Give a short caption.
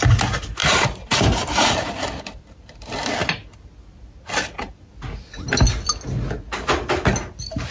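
Cardboard carton of a syrup bottle being handled: rustling and scraping of the box as the amber bottle is slid out, broken by several sharp knocks as the box and bottle are set down on a stone countertop.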